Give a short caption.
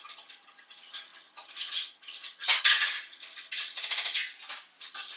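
Hard plastic being handled on a tabletop: a thin-walled 3D-printed wing and a small glue bottle knocking, clicking and scraping in an irregular run of short sounds.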